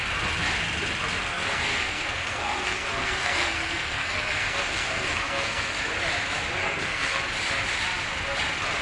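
Steady outdoor background noise with faint, indistinct voices.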